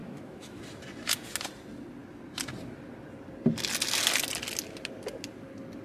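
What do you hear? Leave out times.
Room amenities being handled by hand.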